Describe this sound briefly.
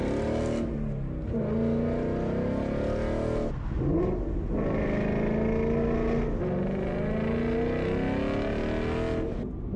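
Ford Mustang GT's 5.0-litre V8 through a Corsa Xtreme cat-back exhaust, heard from inside the cabin, revving up and down under acceleration. The loud exhaust note drops away briefly several times before picking up again.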